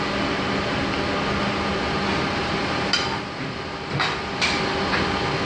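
Two-station shoe injection molding machine running with a steady hum, with a few sharp metallic clanks from the mold being handled about three to five seconds in.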